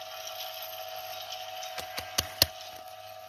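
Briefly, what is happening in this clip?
A steady hum throughout.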